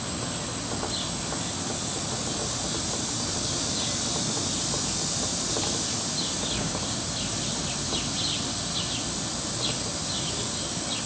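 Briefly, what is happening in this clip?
Late-summer garden ambience: a steady, high-pitched insect drone with frequent short bird chirps over a low background rumble.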